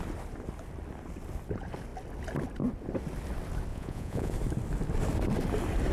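Wind buffeting the microphone on a small boat at sea, with two sharp knocks about two seconds in and irregular knocking and rustling that grows louder over the last couple of seconds.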